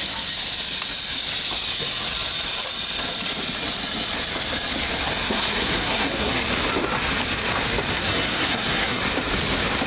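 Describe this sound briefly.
BR Standard Class 7 'Britannia' steam locomotive 70013 Oliver Cromwell drawing in and passing with a loud, steady hiss of steam.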